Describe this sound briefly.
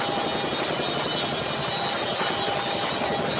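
Boeing CH-47 Chinook tandem-rotor helicopter in flight, heard from its open rear ramp: a steady, dense noise of the rotors and twin turboshaft engines, with a few steady high tones over the rush.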